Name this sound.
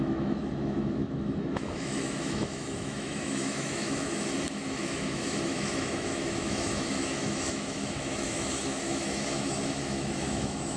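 airplane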